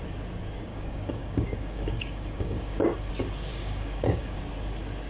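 Eating by hand from a plate: quiet chewing and mouth sounds with a few short knocks or smacks, the loudest about three seconds in.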